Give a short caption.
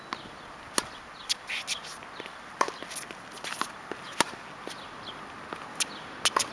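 Tennis rally on an outdoor hard court: irregular sharp pops of rackets striking the ball and the ball bouncing, some loud close by and others faint from the far end, with footsteps on the court.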